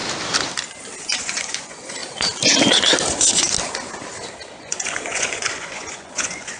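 Irregular rustling and crinkling with scattered sharp clicks, loudest for about a second around two and a half seconds in. No trimmer engine is running.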